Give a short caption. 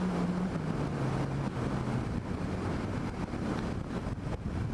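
Yamaha MT-07's parallel-twin engine running on the move, under the rush of wind on the microphone.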